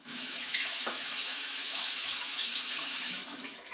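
Water running steadily from a tap for about three seconds, turned on and off abruptly.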